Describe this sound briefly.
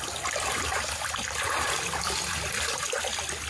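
Water running and trickling steadily.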